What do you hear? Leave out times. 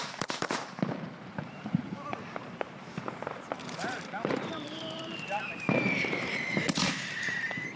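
Fireworks and firecrackers going off.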